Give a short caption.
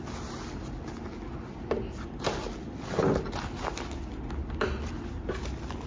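Occasional rustles and crinkles of tissue paper being folded and pressed around a jacket by hand.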